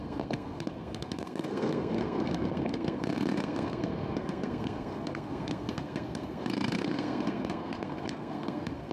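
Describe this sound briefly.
Fireworks display: a dense, continuous run of crackling and popping from launches and bursts.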